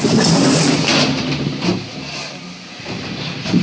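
Elevator doors sliding closed, with a few light knocks in the first couple of seconds.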